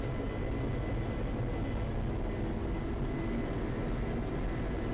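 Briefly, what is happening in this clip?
New Holland TR70 twin-rotor combine harvesting milo, heard from inside the cab: the engine and threshing machinery run steadily under load, a loud, even drone with a constant high whine over it.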